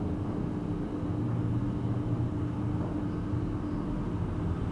berlin, lafayette building, parking area
soundmap d: social ambiences/ listen to the people - in & outdoor nearfield recordings
Berlin, Germany, 20 May 2009